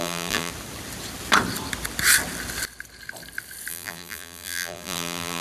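Small handling sounds: one sharp click about a second in, a brief rustle soon after, then a few faint light clicks as plastic paint bottles are picked up.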